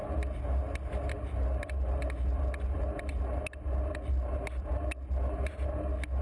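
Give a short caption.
A bicycle being ridden along a sealed road, heard from a camera mounted low on the bike: a heavy, uneven low rumble with steady road noise, and frequent small rattles and clicks from the bike.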